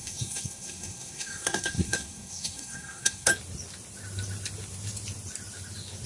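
A few faint, sharp clinks of a metal spoon against a ceramic plate of rice while eating, the loudest about two seconds in.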